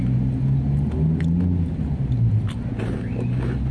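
A motor vehicle engine running close by, a steady low drone whose pitch wavers, with a few sharp crunches of chewing.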